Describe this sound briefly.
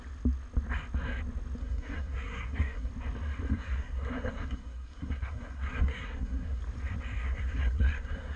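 Wind buffeting the microphone and water rushing along the hulls of a sailing catamaran under way.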